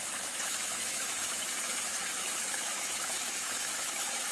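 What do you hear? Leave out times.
Shallow stream water flowing steadily, an even rushing with a constant high hiss on top.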